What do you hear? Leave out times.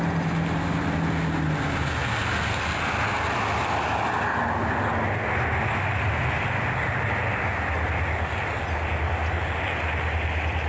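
Union Pacific 1516 diesel locomotive running steadily, heard off-camera as a low engine hum.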